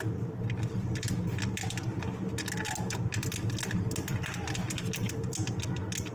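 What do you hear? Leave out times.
Plastic cup and lid being handled: a run of quick clicks and crackles.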